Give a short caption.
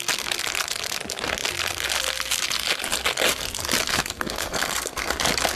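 Plastic cracker packaging crinkling and crackling as hands pull the outer bag open and draw out the foil-wrapped inner packs, in a dense, irregular stream.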